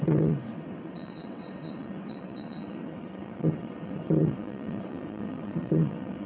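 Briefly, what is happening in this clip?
A spatula knocks and scrapes against a nonstick frying pan as sardines in tomato sauce are stirred.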